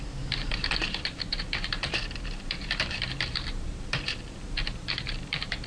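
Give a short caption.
Typing on a computer keyboard: a quick, irregular run of keystrokes with short pauses.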